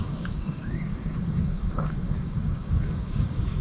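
Steady high-pitched chorus of night insects, over a low, constant rush of river water, with a few faint clicks.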